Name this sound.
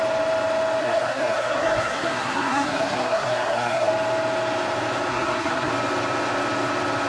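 milling machine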